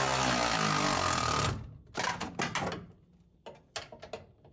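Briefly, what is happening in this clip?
Cordless ratchet running in three short bursts, driving a bolt on the accelerator pedal assembly, with clicks and clanks of tools and metal between the runs.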